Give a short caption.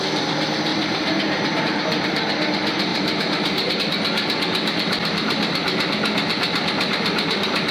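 Twin-screw food extruder line for cream-filled snacks running: a steady mechanical hum and whine with several fixed tones over motor and gear noise.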